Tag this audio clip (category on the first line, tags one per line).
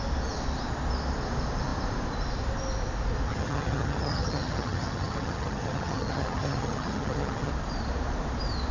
Soundscapes > Nature
alice-holt-forest
artistic-intervention
data-to-sound
Dendrophone
field-recording
modified-soundscape
natural-soundscape
phenological-recording
raspberry-pi
sound-installation
soundscape
weather-data